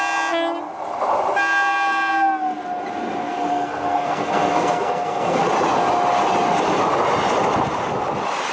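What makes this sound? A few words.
train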